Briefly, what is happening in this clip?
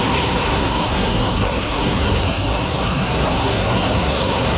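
DC compound motor and its coupled alternator running up as the starter handle is moved slowly through its steps: a steady machine hum and whir, its tones shifting as speed builds.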